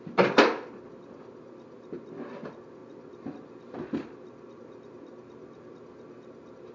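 Knocks and clunks on a wooden cabinet frame as someone works inside it: a loud double bang about half a second in, then a few lighter knocks, over a steady low hum.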